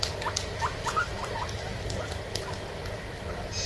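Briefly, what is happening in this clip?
Guinea pigs eating corn husk.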